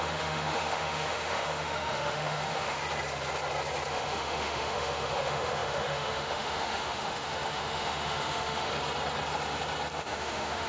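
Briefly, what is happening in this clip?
Tractor diesel engine running under load, driving a belt-driven rotary mower through tall grass.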